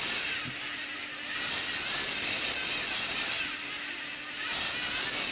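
Lego Mindstorms NXT motor and Technic gear train of a scissor lift whirring as it drives the lift. The motor runs in three stretches of about two seconds, with softer dips between them, over a steady faint hum.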